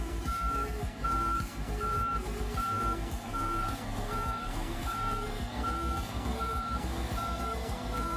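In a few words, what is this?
motor grader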